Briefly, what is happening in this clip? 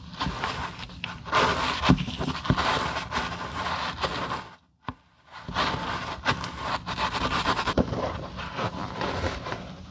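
Bristle brush scrubbing inside a leather loafer in quick back-and-forth strokes, brushing out mold from the lining.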